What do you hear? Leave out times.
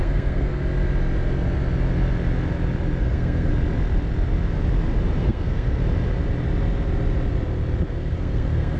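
A motorbike's engine running steadily at road speed, its note drifting a little up and down with the throttle, under a heavy low rumble of wind and road noise.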